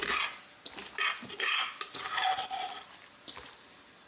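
Gloved hands mixing chopped raw chicken and giblets with pounded sticky rice in a stainless steel bowl: wet squishing of the meat and rubbing against the metal bowl, in several strokes that die away near the end.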